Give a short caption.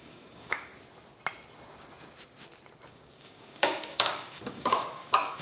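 Workshop handling sounds: scattered light clicks and knocks of tools and wood.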